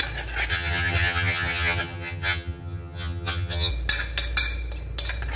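Metal spoon beating raw egg mixture in a stainless steel bowl: rapid, irregular clinking and scraping of the spoon against the bowl.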